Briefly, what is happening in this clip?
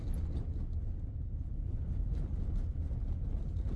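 Cab noise of a pickup truck on the move: a steady low rumble of engine and tyres, with light scattered rattles.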